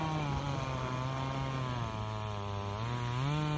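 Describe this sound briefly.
Chainsaw engine running, its pitch rising and falling again and again as it revs up and drops back.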